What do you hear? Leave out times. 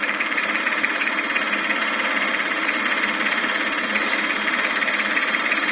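Super 8 film projector running: a steady mechanical whir with a fast fluttering clatter from the film mechanism.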